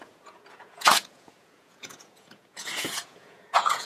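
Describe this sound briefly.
Sheets of painted paper being handled and moved on a tiled surface.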